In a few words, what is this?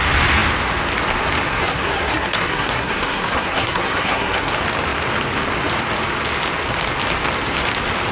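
rain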